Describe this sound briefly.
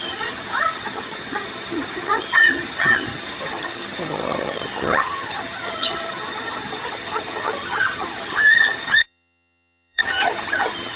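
Newborn German Shepherd puppies squeaking and whimpering while they nurse.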